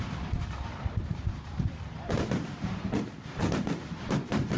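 Aerial firework shells bursting. There are a few dull low booms in the first two seconds, then a quick series of sharp bangs from about two seconds in until near the end.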